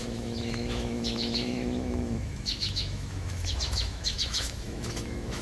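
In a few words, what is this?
bird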